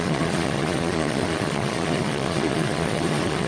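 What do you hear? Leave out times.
Indesit IDC8T3 condenser tumble dryer running over an hour into a full drying cycle: a steady motor and fan hum with a low even tone and the rush of air.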